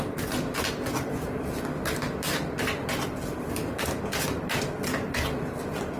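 A tarot deck being shuffled by hand, the cards slapping and clicking against each other in quick, irregular taps.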